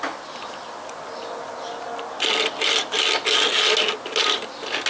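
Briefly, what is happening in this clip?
Plastic building-brick toy van handled and turned over on a wooden table.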